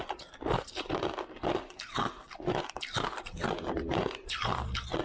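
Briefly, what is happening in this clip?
A person biting and chewing pieces of green-tea (matcha) ice, with rapid, continuous crunching and a few brief pauses between bites.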